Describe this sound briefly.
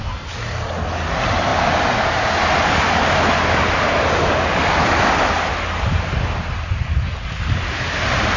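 Waves washing onto a sandy beach.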